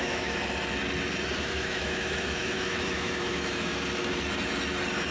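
iRobot Roomba i1+ robot vacuum running across a tile floor: the steady hum of its suction motor and brushes, with a steady whine over it.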